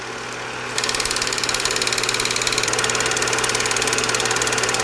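Film projector running: a steady motor hum, then from about a second in the rapid, even clatter of the film mechanism.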